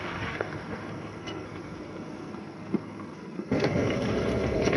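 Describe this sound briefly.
A Ford pickup truck driving away on a dirt road, its engine and tyre noise faint and slowly fading, with some wind.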